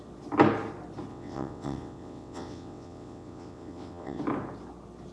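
Utensil clinking and scraping against a glass mixing bowl as sliced okra is tossed in oil, salt and pepper: a few scattered clinks, the loudest just under half a second in.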